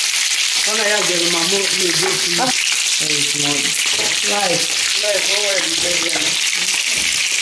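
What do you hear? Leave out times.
Fried rice sizzling in a frying pan on a gas stove, a steady hiss, with a metal spoon stirring it in the pan.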